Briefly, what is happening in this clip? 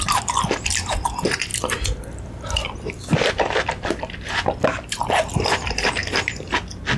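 Close-up chewing and biting of watermelon hwachae: spoonfuls of watermelon chunks, banana slices and small jelly cubes in cold fruit punch, eaten with a steady run of crunchy, wet mouth clicks and crackles.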